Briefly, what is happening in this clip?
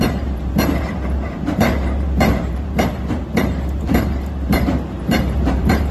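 JSC Ares A1000S (JSB210) hydraulic breaker hammering rock.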